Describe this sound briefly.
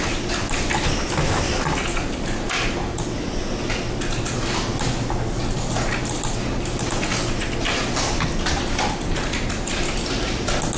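Irregular clicking of a computer keyboard and mouse over a steady low hum.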